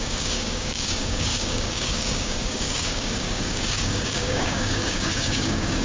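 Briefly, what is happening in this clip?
A comb scratching at a dry scalp thick with dandruff flakes.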